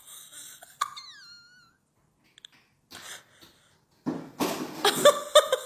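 A woman's voice: a breath trailing off at the start, a short high falling squeak with a click about a second in, then loud laughing and exclaiming from about four seconds in.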